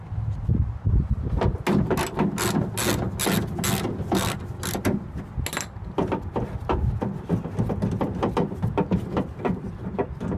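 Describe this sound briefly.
Socket-wrench ratchet with a 10 mm socket on an extension, clicking in quick, uneven runs as it backs out a bolt inside a truck door.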